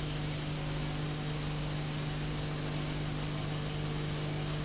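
Steady low electrical hum with hiss, unchanging throughout.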